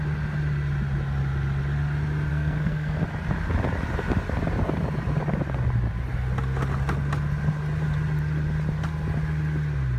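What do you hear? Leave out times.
Snowmobile engine idling steadily.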